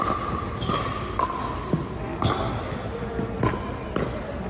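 Pickleball rally: the hollow plastic ball is struck back and forth with paddles and bounces on the hardwood court, making a sharp pock about every half second that rings briefly in the large gym.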